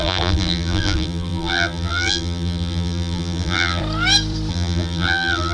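Three bird-like calls about two seconds apart, each dipping and then rising in pitch, over a steady electrical hum.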